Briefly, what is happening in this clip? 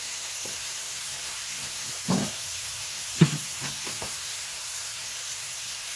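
Diced beetroot sizzling steadily in a nonstick frying pan, with a wooden spoon stirring and knocking against the pan now and then.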